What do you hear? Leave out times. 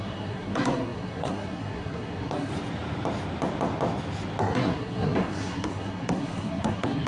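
Marker pen on a whiteboard: runs of quick, sharp taps as short dashes are dotted onto the board, with stroke sounds of writing between them.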